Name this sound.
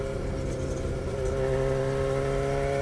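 motorcycle engine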